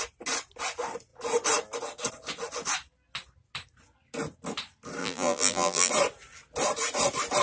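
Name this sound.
file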